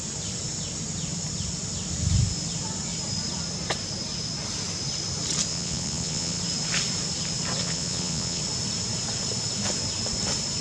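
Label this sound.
insects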